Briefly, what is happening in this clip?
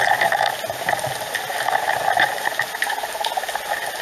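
Muffled underwater sound picked up by a camera's microphone inside its housing.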